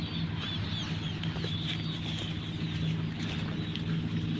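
Small birds chirping repeatedly over a steady low hum.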